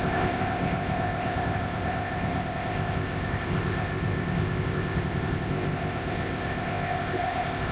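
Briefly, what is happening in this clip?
Interior running sound of a Scania K280UB bus with a 9.3-litre five-cylinder DC9 diesel and a ZF Ecomat six-speed automatic gearbox, under a steady low hum.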